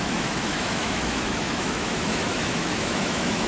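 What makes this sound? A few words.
floodwater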